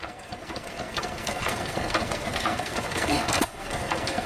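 Restored Sandwich 4 hp stationary gas engine running, with rapid even clicking about four a second and a single loud sharp pop of the engine firing about three and a half seconds in. The sound fades in over the first second.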